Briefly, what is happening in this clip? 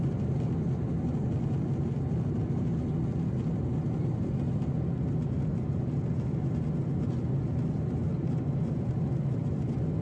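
Steady low drone of a Boeing 777-300ER's engines and airflow heard inside the passenger cabin in flight, unchanging throughout.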